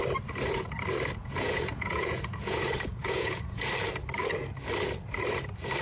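Rhythmic rasping and rubbing, about two even strokes a second, from hand work.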